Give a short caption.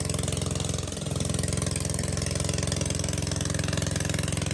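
An engine running steadily at a low, even pitch.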